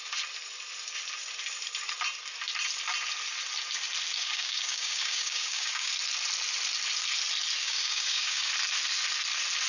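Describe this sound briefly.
Whole yellow perch frying in melted butter in a small stainless pan: a steady sizzle and crackle that grows gradually louder.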